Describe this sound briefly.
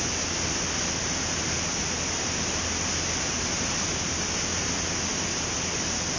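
Steady rushing airflow with the drone of a Van's RV-10's engine and propeller underneath, picked up by a camera mounted outside under the wing, so the wind noise is the loudest part and nothing changes throughout.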